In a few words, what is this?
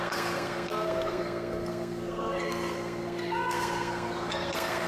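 badminton shuttlecock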